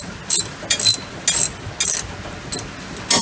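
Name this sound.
ratchet wrench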